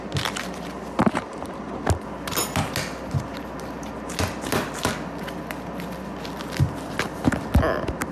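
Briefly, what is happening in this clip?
Paper towels and a paper packet rustling, crinkling and tearing, with scissor snips and small clicks of things handled on a countertop.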